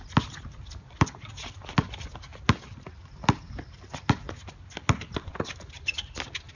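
Basketball being dribbled on an outdoor hard court: sharp bounces at a steady rhythm, a little more than one a second.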